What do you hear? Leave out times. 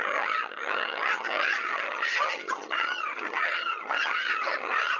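Mandrill vocalising: a continuous, dense stream of harsh noisy calls mixed with many short squeaky cries that rise and fall in pitch.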